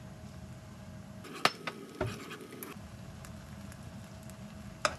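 Gochujang sauce simmering in a pan with a steady low bubbling. Three sharp clinks of a metal spoon and a glass bottle against the pan come at about one and a half seconds, two seconds and five seconds in.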